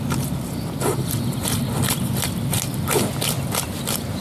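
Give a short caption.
A Norwich terrier rooting with its snout in wet mud and plants.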